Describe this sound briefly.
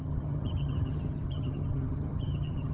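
A steady low wind rumble on the microphone.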